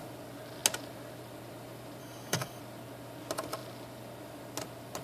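Computer keyboard being typed on slowly: about ten separate keystrokes at uneven spacing, with a quick run of three about three seconds in.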